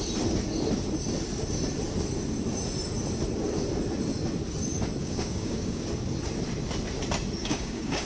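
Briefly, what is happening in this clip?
Express train coaches running on the track, heard from an open coach door: a steady rumble with clicks over the rail joints.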